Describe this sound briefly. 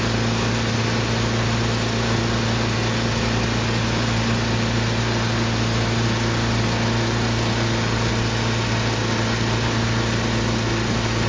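Tow boat's engine running steadily at speed, heard from on board, a constant low drone over the steady rush of the churning wake.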